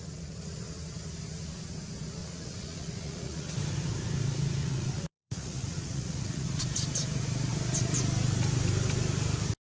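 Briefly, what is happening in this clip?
Steady low motor-vehicle engine hum over a background hiss.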